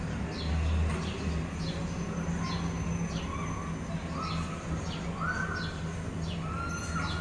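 Birds chirping: short, high, falling chirps repeated about once a second, with a few lower calls in the second half, over a steady low hum.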